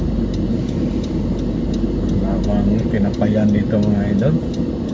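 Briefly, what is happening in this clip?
Car cabin noise while driving slowly: a steady low engine and road rumble.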